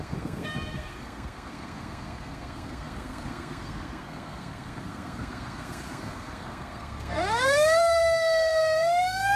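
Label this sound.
fire truck siren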